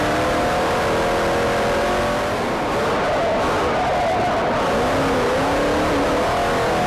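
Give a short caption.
Off-road Trophy Truck's race engine, heard from inside the cab, revving up and dropping back again and again as it accelerates and shifts. It is very loud and overdriven.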